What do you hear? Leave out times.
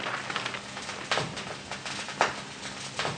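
Fish fillets frying in a pan on the stove, a steady sizzle with irregular crackles and a few louder pops.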